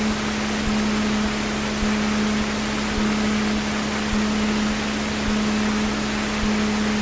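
Steady low hum with hiss on the cockpit audio feed of a Cessna 150 taxiing, one unchanging tone with a fainter overtone above it.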